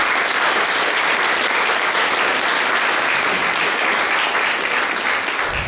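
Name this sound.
applause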